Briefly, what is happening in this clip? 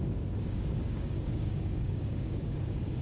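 The Rolls-Royce Merlin V12 of a two-seat Hawker Hurricane running steadily in cruising flight, heard from inside the cockpit as a loud, even low drone.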